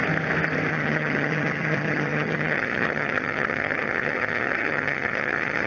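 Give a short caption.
Audience applauding steadily in a theatre, a dense crackling clatter of many hands.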